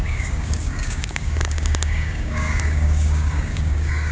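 Short animal calls repeating about once a second over a steady low rumble, with a few sharp clicks about one and a half seconds in.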